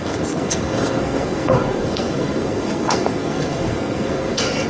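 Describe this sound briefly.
Kitchen utensils and dishes handled at a counter: scattered light clinks and taps.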